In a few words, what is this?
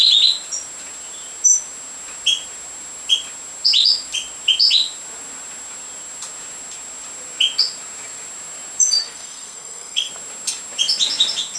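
goldfinch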